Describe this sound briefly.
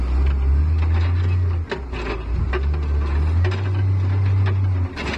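Caterpillar wheel loader's diesel engine running, its drone rising and falling as the log grapple lifts and sets logs, with scattered clanks and knocks.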